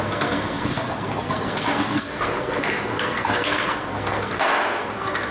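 Stainless steel lid scraped and lifted off a pot of dum-cooked biryani, with a few sharp metal clinks, over a steady hiss.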